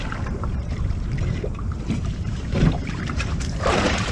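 Wind buffeting the microphone over water sloshing against a small boat's hull, a steady low rumble with a louder gust near the end.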